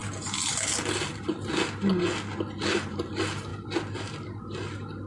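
A crisp homemade potato chip being bitten and chewed, giving a run of irregular crunches, two or three a second.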